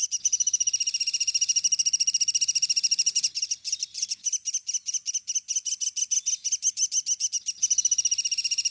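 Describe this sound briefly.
Sunda pygmy woodpecker (pelatuk sampit) calling: a loud, rapid trill of high, sharp notes repeated in long phrases with brief dips in between. The recording is cut off below the bird's pitch, so only the high notes sound.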